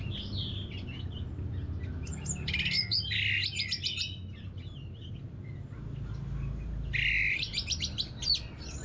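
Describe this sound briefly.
Orange-headed thrush singing.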